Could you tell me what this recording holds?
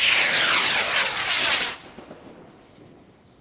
Sound effects > Natural elements and explosions
A fireworks rocket launching. Likely illegal firework haul by some group at 4AM on Jan 1st 2026 in a Berlin park recorded via Motorola Moto G34 5G. Less windy track extracted, normalized and sliced.
starting, firework, launch, start, fireworks, nye, whoosh, launching